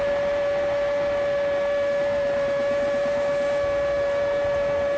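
A radio football commentator holds one long, steady 'goool' cry at a single pitch to call a goal, over a haze of crowd noise.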